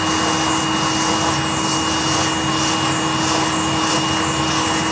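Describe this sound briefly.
Vacuum cleaner running steadily through a hose fitted with a soft-bristle brush nozzle, brush-vacuuming a mouldy paper document: a rush of air with a constant hum and a thin high whine.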